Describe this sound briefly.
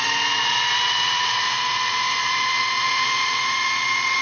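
Early-1940s General Electric dynamotor, a 28-volt DC motor driving a high-voltage DC generator, spinning up from a start.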